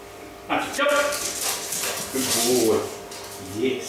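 Black Labrador vocalizing: a loud, sharp bark about a second in, followed by further shorter, lower vocal sounds.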